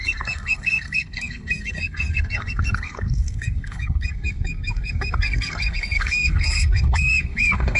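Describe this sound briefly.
Eagles calling.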